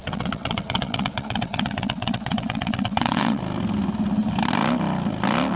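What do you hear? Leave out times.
Harley-Davidson Heritage Springer V-twin idling through its aftermarket Vance & Hines exhaust with a rapid, even pulse.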